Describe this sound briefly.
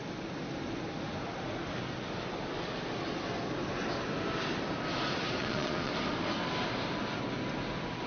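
Steady aircraft noise on an airport apron.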